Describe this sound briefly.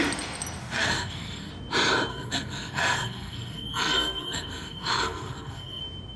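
A hot dish smashes on a wooden floor with a crash of shards.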